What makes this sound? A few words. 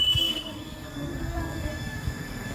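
vehicle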